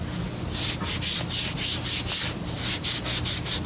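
A white wipe rubbed briskly back and forth over the bare skin of a forearm, wiping off eyeshadow swatches. The strokes are faint and come about three a second, starting after a short pause.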